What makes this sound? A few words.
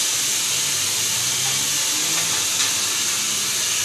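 hiss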